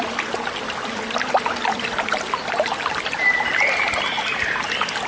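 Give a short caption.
Shallow water trickling and bubbling over algae-covered rock, a steady running-water sound made up of many small drips and splashes.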